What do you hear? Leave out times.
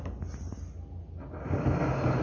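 Handling noise.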